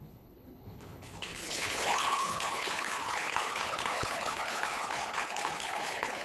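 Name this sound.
audience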